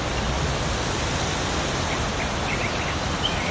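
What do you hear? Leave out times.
Wind rustling leaves in a steady hiss with a low rumble.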